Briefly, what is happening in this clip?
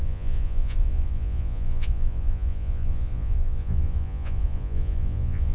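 Scania truck's diesel engine idling, heard inside the cab while the truck stands at a red light.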